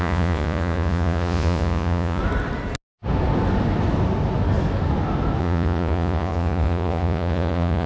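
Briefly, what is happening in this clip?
Indistinct voices and general hubbub of a crowd echoing in a large station hall, over a steady low rumble.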